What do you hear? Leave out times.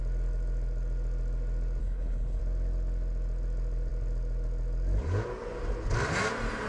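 BMW M52B25 2.5-litre straight-six breathing through its factory exhaust, cold.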